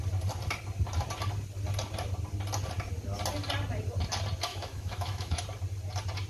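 Irregular clicks and scrapes of hand work on a Stihl 070 chainsaw's engine as it is reassembled, over a steady low hum.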